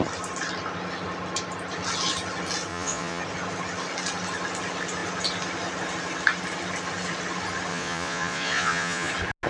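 Thin potato slices deep-frying in hot oil in an aluminium pan: a steady sizzle with scattered pops and crackles. Near the end the sound drops out briefly and comes back with a sharp click.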